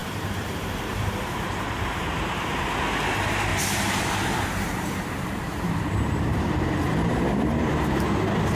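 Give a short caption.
Street traffic: a motor vehicle pulls away with its motor note rising in pitch over a steady low engine hum.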